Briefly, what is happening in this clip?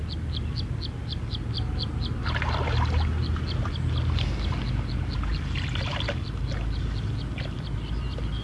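Hands sloshing and swishing through shallow muddy water.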